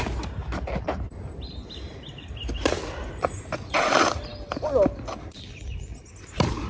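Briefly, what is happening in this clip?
Tennis ball hit hard with a racket.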